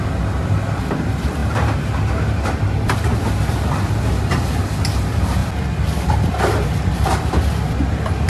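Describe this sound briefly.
Stall kitchen noise: a steady low hum with scattered sharp clinks and knocks of metal utensils and bowls as noodles are tossed and served.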